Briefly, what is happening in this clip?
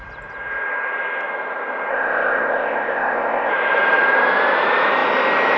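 Twin-engine jet airliner on final approach flying low overhead.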